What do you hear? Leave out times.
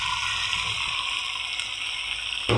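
Onion-tomato masala with ginger-garlic paste sizzling in hot oil in a kadhai, a steady frying hiss.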